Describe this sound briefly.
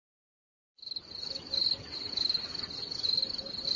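Insects chirping in a steady, pulsing high trill like crickets.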